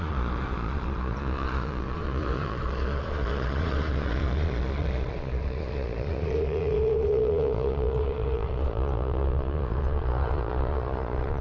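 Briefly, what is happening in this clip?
Airbus Beluga XL's Rolls-Royce Trent 700 jet engines during its landing, a continuous deep rumble and roar.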